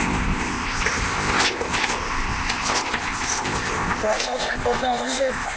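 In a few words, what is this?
backhoe loader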